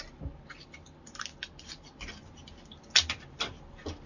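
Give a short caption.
Orange slime being squeezed out of a small plastic tub and pressed with the fingertips, making scattered small pops and clicks.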